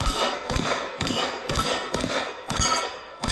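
A timed string of about eight quick gunshots at steel targets, roughly two a second, each with a ringing clang as the steel plates are hit. The last shot comes after a slightly longer pause and ends the string.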